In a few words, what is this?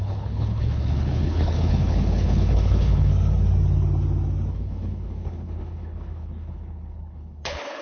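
truck engine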